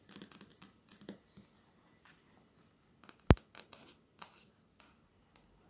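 Long fingernails and fingertips scratching, rubbing and tapping on a glossy paper catalogue cover, in clusters of crisp little scratches and clicks, with one sharp click about three seconds in.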